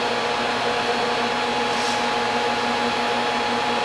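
A DIY 10 kW resonant-lock induction heater running while it heats an iron billet: a steady, even hiss with a steady hum of several tones beneath it.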